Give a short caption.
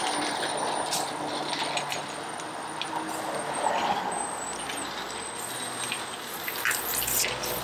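Electric-converted John Deere 140 garden tractor creeping along under power from its 48-volt Chinese electric rear axle, with a thin steady high whine and a few sharp clicks and rattles from parts that are not yet bolted on.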